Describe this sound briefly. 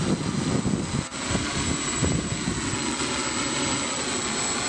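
Small quadcopter's four brushless motors and propellers buzzing in flight close by, the whine wavering slightly in pitch as the motors change speed. Wind rumbles and buffets on the microphone underneath.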